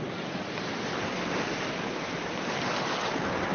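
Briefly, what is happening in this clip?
Shallow sea surf washing and lapping around the camera.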